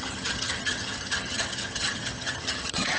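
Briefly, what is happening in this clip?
Stainless steel cocktail shaker being shaken, its contents rattling rapidly inside.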